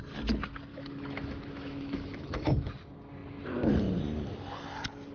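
Knocks and clatter of a landing net and fishing gear being handled on a boat, the loudest knock about two and a half seconds in, over a steady hum from the boat's motor.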